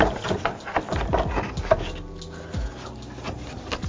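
Plastic cooling-fan shroud knocking and scraping against the radiator and engine-bay parts as it is twisted and worked free: a string of light, irregular knocks and clicks over a soft rubbing.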